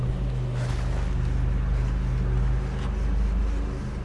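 Steady low hum with an even rushing noise over it.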